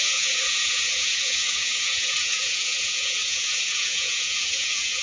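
Onions, green chillies and tomatoes frying in oil and ghee in an open pressure cooker: a steady sizzle.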